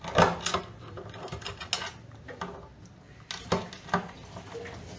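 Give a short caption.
Hand tools clinking and clicking against the steel transmission bracket and bolts of an LG top-load washer as the transmission is unbolted with a 10 mm socket: irregular sharp metallic clinks.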